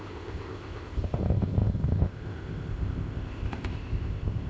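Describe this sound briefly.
Wind buffeting the microphone on a moving motorcycle, in irregular gusts, over the motorcycle's engine running at riding speed.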